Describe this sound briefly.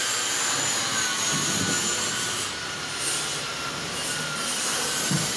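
Steady machine whine over a hiss, with several high tones that drift slightly in pitch, from workshop machinery running continuously.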